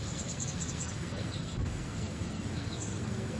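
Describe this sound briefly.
Backyard ambience of songbirds chirping and trilling here and there over a steady low rumble, with three short thumps.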